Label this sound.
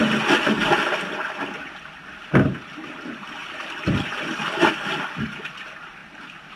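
waves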